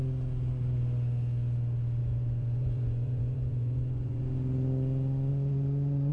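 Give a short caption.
Infiniti G37's 3.7-litre V6, heard from inside the cabin, pulling through the gears: the engine note climbs, drops back at each shift, and holds fairly steady while cruising. A few times, where the note breaks off on lifting, there are short sharp exhaust crackles.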